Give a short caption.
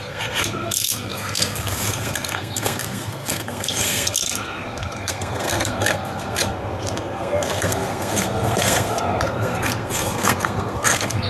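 A snap-off utility knife slitting packing tape on a cardboard box, with scraping and scattered sharp clicks as the box is handled and its flaps opened.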